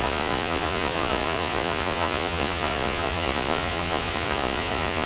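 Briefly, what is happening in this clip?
Steady rain falling.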